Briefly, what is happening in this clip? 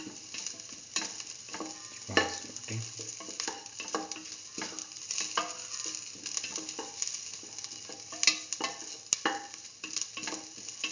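Sliced onions sizzling in hot oil in a metal pan.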